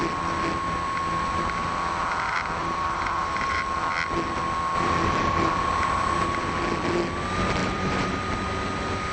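E-flite Apprentice RC plane's electric motor and propeller heard onboard: a steady whine that steps up slightly in pitch about seven and a half seconds in, with wind rushing over the microphone.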